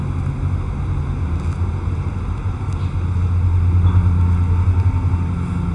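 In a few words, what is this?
rumble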